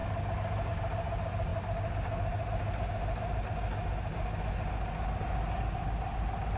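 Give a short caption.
The twin Pratt & Whitney R-2000 radial piston engines and propellers of a de Havilland Canada DHC-4 Caribou running on the ground as the aircraft rolls along the runway. It is a loud, steady engine sound with a whine that slowly drifts lower in pitch.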